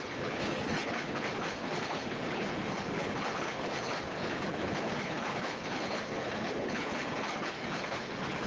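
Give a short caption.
Union Pacific manifest freight train's cars rolling past close by: steady wheel-and-rail noise with a continuous clickety-clack of wheels over rail joints, and now and then a thin high wheel squeal.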